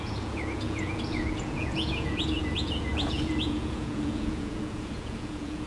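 A bird chirping outdoors: a run of short, quick chirps that come faster and closer together around the middle, then stop. A steady low hum runs underneath.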